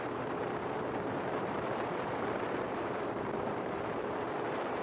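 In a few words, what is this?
outboard motor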